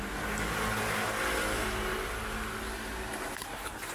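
A motor vehicle passing close by on a street, its engine and road noise swelling about a second in and fading toward the end.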